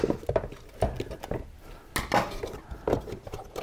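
Irregular plastic knocks and clicks from the projector lens unit of a Valeo headlamp being worked loose inside its plastic housing, the sharpest right at the start.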